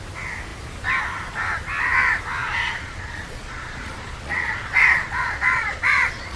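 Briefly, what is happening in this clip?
Birds calling over and over in short, harsh calls.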